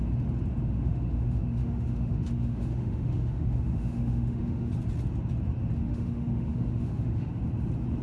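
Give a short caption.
Shinkansen bullet train cabin noise at speed.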